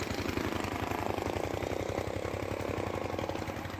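A small engine running steadily with a fast, even chugging beat, growing a little fainter near the end.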